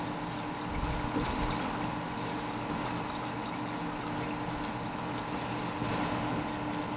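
Saltwater reef tank water draining through a siphon tube into a bucket during a water change: a steady rush of running water, with a steady hum underneath.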